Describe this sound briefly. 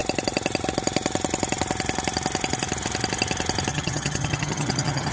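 Model four-stroke gas engine of a Microcosm T16 scale tractor running at a fast, even beat, its firing heard as rapid regular pulses.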